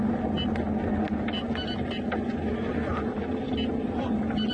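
Steady drone of a car driving at highway speed, heard from inside the cabin: road and engine noise with a low hum, and a few faint, short, high chirps scattered through it.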